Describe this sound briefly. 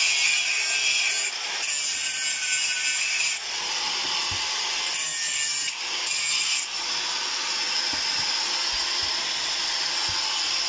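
Metalwork on a steel car-seat frame.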